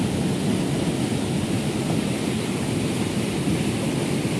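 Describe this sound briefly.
Fast mountain river rushing over a rocky bed and through small rapids, a loud, steady, unbroken sound of whitewater.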